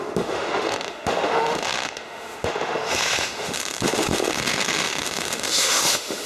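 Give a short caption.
Fireworks going off.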